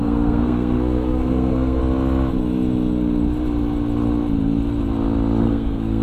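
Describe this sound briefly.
Yamaha WR155R supermoto's single-cylinder four-stroke engine running through an aftermarket racing exhaust while riding.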